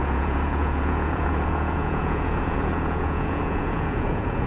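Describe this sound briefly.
Yamaha MT-15's 155 cc single-cylinder engine running on the move, its pitch rising and falling as the throttle and gears change. Short high horn beeps sound now and then.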